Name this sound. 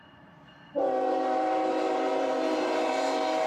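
freight train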